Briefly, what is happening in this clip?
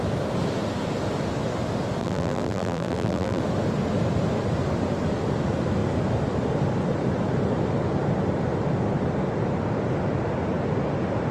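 Surf breaking on a sandy beach: a steady, unbroken rush of waves.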